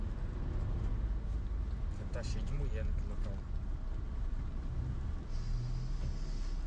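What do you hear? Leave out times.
Steady low rumble of a car's engine and tyres heard from inside the cabin while driving, with a few sharp clicks along the way.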